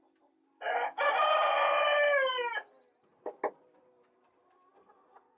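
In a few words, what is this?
rooster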